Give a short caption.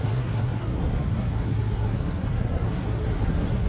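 Ferry engine running steadily under way, a low, even drone, with a haze of water and wind noise over it.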